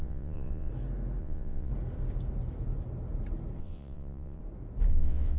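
Steady low engine and tyre rumble heard from inside a moving car's cabin. About five seconds in, a sudden louder low rumble lasts for about a second.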